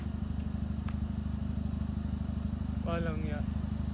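A car engine idling steadily with a low, even drone.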